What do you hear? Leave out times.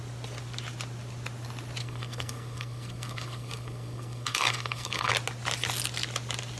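Crinkling, rustling handling noises from jig-making materials being handled.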